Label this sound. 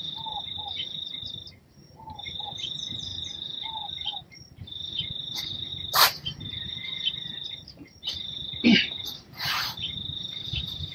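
cricket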